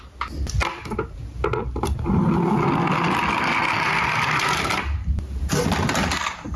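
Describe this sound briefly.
Plastic toy police cars knocking and scraping against each other in a cardboard box as they are rummaged through and lifted out.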